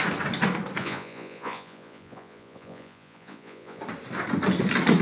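Basset hound scrambling after a laser dot, paws and claws scrabbling across the rug and floor in two bouts: one at the start and one about four seconds in.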